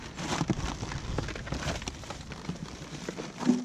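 Plastic trash — bags, lids and packaging — rustling and crackling as hands dig through a dumpster, with a brief pitched sound near the end.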